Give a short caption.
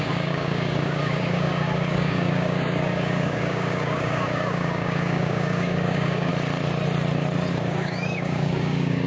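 A steady low engine drone under the chatter of a crowd of people.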